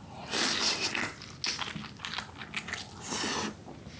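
Close-miked biting into and chewing a chunk of kimchi-braised pork: a wet bite about half a second in, then a run of short sharp mouth clicks and smacks, and a breathy hiss near the end.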